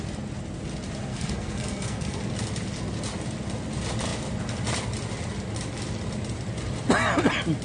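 Metal wire shopping cart rolling over a concrete floor: a steady low rumble with light rattling clicks. Near the end, a short, loud squeal that bends up and down in pitch.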